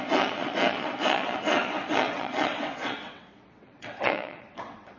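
Tenon saw cutting across a small block of wood held in a vise, steady back-and-forth strokes about two a second, finishing about three seconds in. A sharp knock follows about a second later, with a smaller one just after.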